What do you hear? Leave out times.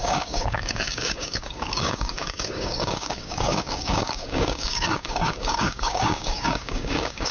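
Frozen basil-seed ice being bitten and chewed close to a clip-on microphone: a dense, continuous run of crisp crunches and crackles.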